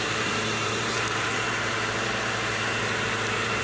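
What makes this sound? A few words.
vacuum cleaner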